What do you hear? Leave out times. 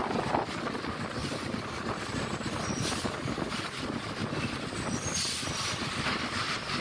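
City bus driving on a wet road, heard from inside the cabin: engine and tyre noise with rattling from the body.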